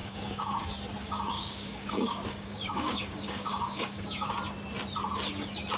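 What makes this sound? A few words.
chewing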